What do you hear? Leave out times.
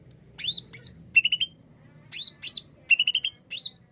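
Cucak ijo (greater green leafbird) singing.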